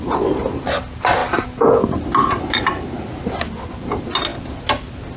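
Metal wrench clicking and tapping on a diesel fuel-injector hard-line nut as the line is loosened: one sharp click at the start, then several fainter, irregular taps.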